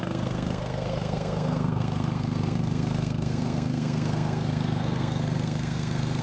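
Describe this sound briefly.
Small portable engine-driven water pump running steadily, drawing water out of a pit through a suction hose.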